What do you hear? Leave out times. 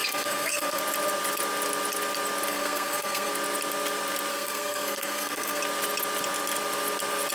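Clothes hangers clicking and sliding on a clothing rack as dresses are moved along it, with many light, irregular clicks over a steady hum.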